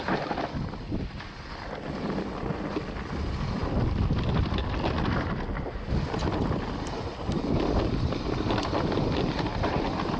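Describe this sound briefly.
Wind rushing over an action camera's microphone, mixed with tyre noise and irregular knocks and rattles from an Orbea Wild FS electric mountain bike running down a rough dirt trail.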